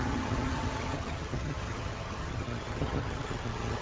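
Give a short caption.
BMW E90 330i's straight-six engine running hard under load, revs climbing from about 4,000 to over 6,000 rpm. It is heard from inside the race car's cabin, mixed with wind and road noise.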